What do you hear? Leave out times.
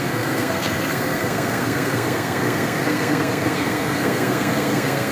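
Masala-coated fish deep-frying in a wide wok of hot oil: a steady bubbling sizzle over a constant low rushing noise.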